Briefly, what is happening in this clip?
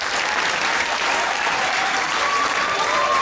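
Theatre audience applauding, a dense steady patter of many hands clapping.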